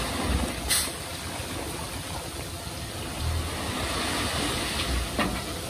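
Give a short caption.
Komatsu D20P bulldozer's diesel engine running steadily.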